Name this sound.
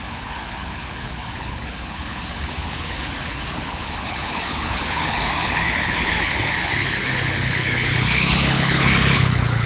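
car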